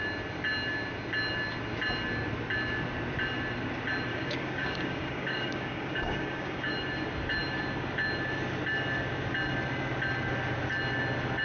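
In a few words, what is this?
locomotive bell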